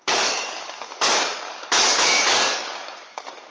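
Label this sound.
gunshots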